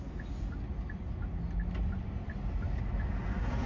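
Car engine running with low rumble heard inside the cabin, with a faint quick ticking of about three ticks a second. The noise swells near the end as the car pulls away.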